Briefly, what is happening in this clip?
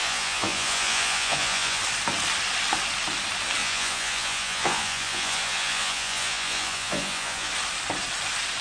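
Ivy gourd and onion sizzling in sesame oil in a nonstick kadai, a steady frying hiss, while a wooden spatula stirs and tosses them, with occasional light clicks of the spatula against the pan.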